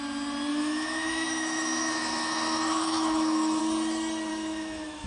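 Electric ducted fans of a radio-controlled Airbus A380 model whining steadily as it taxis, getting louder as it passes close by around the middle and easing off toward the end; one fan is missing two blades. A short low thump near the end.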